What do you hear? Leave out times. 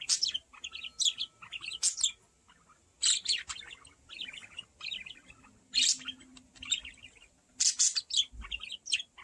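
Budgerigars chirping: a near-continuous stream of short, quick chirps in irregular runs, with brief pauses between runs.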